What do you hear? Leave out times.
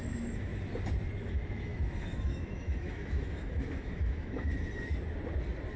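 Indian Railways passenger coaches rolling past close by: a steady rumble with wheels thumping over rail joints in a quick, uneven beat, and thin high squealing tones from the wheels on the rails.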